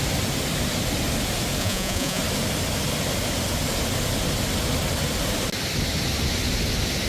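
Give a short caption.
Steady rushing roar of a waterfall pouring into a rock pool.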